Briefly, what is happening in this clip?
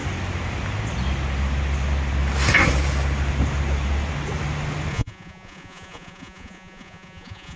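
Steady rush of a valley stream.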